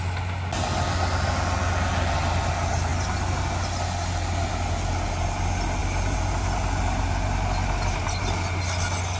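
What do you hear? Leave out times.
Heavy diesel earthmoving machinery running steadily with a low engine hum.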